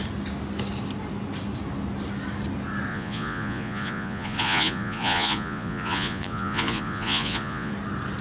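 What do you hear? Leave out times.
Palette knife scraping white texture paste across a plastic stencil on a coaster, in short irregular strokes with a few sharp clicks.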